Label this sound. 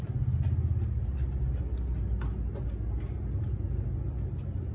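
rumble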